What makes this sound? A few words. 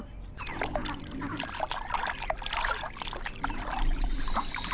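water splashing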